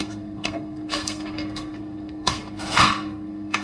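Plastic parts of a Hornby model locomotive clicking and tapping as the body is handled and pressed onto its chassis: about half a dozen light, separate clicks, the loudest about three seconds in.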